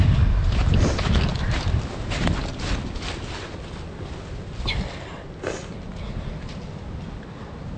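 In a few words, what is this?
shotgun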